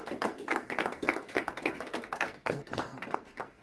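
A small group of people clapping their hands, a quick uneven patter of claps that dies away just before the end.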